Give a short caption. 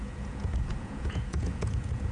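Typing on a computer keyboard: irregular keystrokes entering a line of Java code.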